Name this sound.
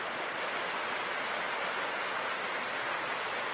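waterfall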